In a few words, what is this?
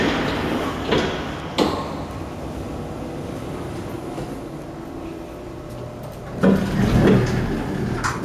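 elevator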